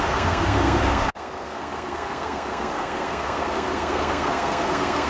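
Steady rain falling on leaves and garden foliage, an even hiss with a few faint drip ticks. It cuts out abruptly about a second in, then comes back quieter and gradually swells again.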